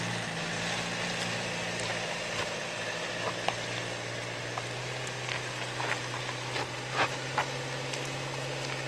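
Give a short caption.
Mercedes-Benz GLC engine running under load as the SUV drives up a steep gravel slope: a steady low drone that rises briefly in pitch, with stones crackling and ticking under the tyres.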